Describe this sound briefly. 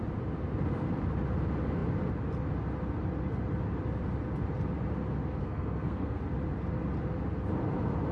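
Airbus A320 cabin noise in cruise: a steady roar of engines and rushing air, with a faint constant hum running through it.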